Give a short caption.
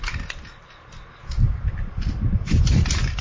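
A stencil sheet rustling and crinkling as it is moved and pressed flat by hand, with bursts of hissing from an aerosol spray-paint can sprayed over it.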